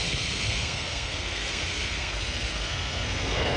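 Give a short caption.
Airbus A380 jet engines at low thrust as the airliner rolls slowly past: a steady rumble and hiss.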